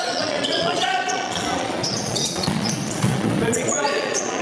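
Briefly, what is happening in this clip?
Futsal ball being kicked and bouncing on a wooden indoor court, in a steady run of sharp knocks, with players' and spectators' shouts echoing around a large sports hall.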